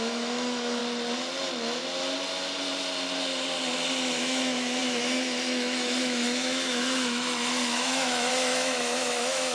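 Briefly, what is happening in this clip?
Modified 4x4 pulling truck's engine revving up as it launches.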